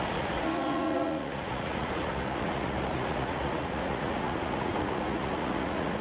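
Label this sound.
truck air horn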